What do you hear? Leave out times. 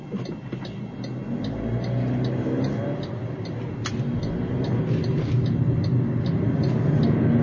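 Car cabin of an MG ZS: the turn indicator ticks steadily while the car sits quiet.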